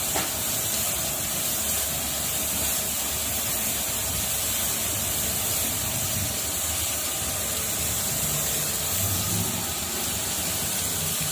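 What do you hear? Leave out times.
Steady hiss of water spraying from the jets of an automatic train wash, over a low, even rumble.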